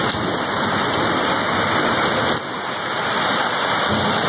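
Heavy thunderstorm rain pouring down, a steady hiss that dips briefly about halfway through.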